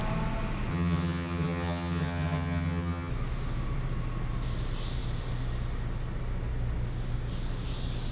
Wufu 4th Rd., Yancheng Dist., Kaohsiung City - Night street
Night street, Bird sound, Traffic sound
Kaohsiung City, Taiwan, 25 April 2018, 00:11